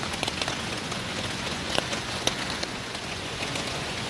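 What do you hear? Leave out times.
Steady rain falling, with a few louder drops tapping now and then.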